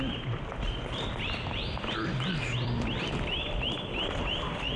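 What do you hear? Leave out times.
An animal call repeated rapidly.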